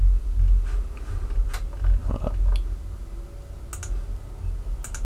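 Computer mouse clicks, a handful of short sharp clicks scattered over several seconds, some in quick pairs, as a line is placed and snapped in CAD software. A faint low hum runs underneath.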